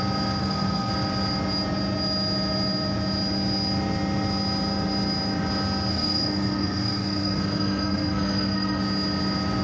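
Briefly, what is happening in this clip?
Helicopter in cruising flight heard from inside the cabin: a loud, steady drone of engine and rotors with several constant tones, including a high whine, that hold level throughout.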